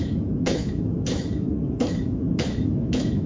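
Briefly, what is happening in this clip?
Hand hammer striking a red-hot split railroad spike set over the anvil's hardy hot cut, driving the split halves open: a few light taps.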